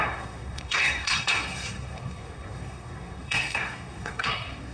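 Metal cooking utensils clinking against a cooking pot: about six sharp clinks spread over a few seconds, each with a brief metallic ring.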